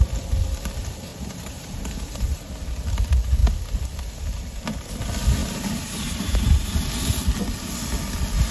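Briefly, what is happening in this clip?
Food sizzling on a Weber grill, with scattered crackles and pops.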